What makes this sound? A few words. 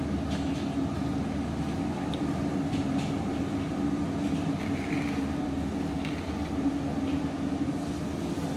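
machine hum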